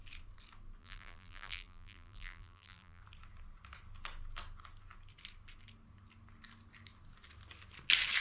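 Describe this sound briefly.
Cats chewing dry kibble: a run of many small, crisp crunches.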